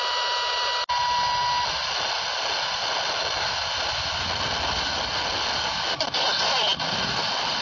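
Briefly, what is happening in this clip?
Sony ICF-F12USB portable radio's speaker hissing with static as the tuning knob is turned between stations.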